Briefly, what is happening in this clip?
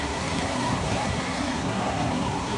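Kubota G5200 garden tractor's engine running steadily under load while pushing snow with a front blade.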